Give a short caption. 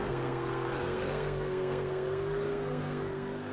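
Drag-racing car engines at full throttle, heard in several cut-together clips.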